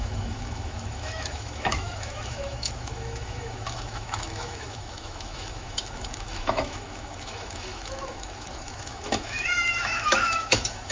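Spring rolls in pastilla pastry sizzling softly in a frying pan greased with only a little oil. Metal tongs click now and then as the rolls are turned, with a sharp clack near the end.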